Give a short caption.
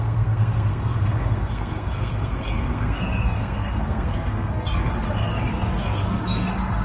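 Small birds chirping in short repeated notes over a steady low background rumble.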